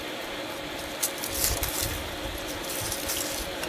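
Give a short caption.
Aluminium foil crinkling and tearing in short bursts as it is peeled off a roasted taro.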